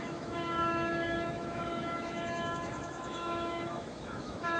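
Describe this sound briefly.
Air horn of a WAG-9 electric locomotive on a goods train, not yet in sight up the line, sounding three blasts on one steady pitch.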